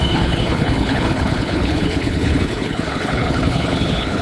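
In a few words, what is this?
engine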